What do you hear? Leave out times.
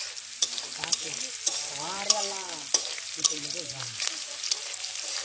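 Whole spices, bay leaves and green and dried red chillies sizzling and crackling in hot oil in a large aluminium karahi: the spice tempering of a mango pickle. A metal spatula stirs and scrapes the pan with frequent sharp clicks.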